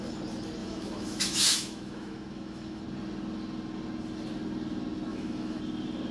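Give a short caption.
Electric multiple-unit local train with a steady electrical hum carrying a few low, even tones.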